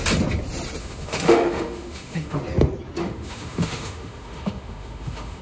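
A large cardboard box being gripped, dragged and lifted out of a dumpster: scraping and irregular knocks of the box, with rustling of the plastic bags and trash around it. A few brief bits of voice are mixed in.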